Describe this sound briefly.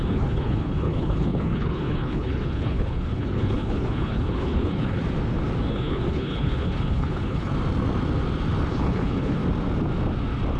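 Steady road and engine noise of a moving vehicle, with some wind on the microphone.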